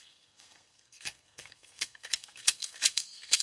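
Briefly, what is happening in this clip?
Tough husk sheaths being torn off fresh bamboo shoots by hand.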